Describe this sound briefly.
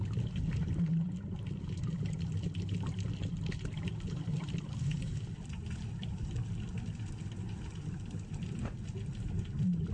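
Steady muffled low rumble of underwater noise picked up through a camera's waterproof housing, with faint water and bubble sounds.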